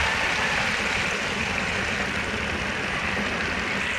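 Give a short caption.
Coconut milk boiling in a wide pan: a steady bubbling hiss.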